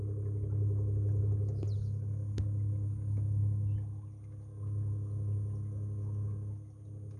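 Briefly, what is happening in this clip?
Electric drive of a solar-powered boat running steadily under way.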